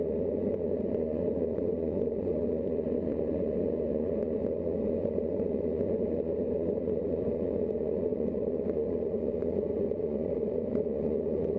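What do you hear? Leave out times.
Diamond DA40 light aircraft's piston engine and propeller running steadily in flight, a loud, even drone heard from inside the cockpit.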